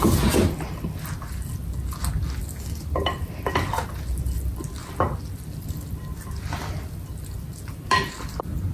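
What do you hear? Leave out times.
Two wooden spoons tossing a noodle, meat and vegetable filling in a glass mixing bowl: faint soft stirring with a few light knocks and scrapes of wood on glass.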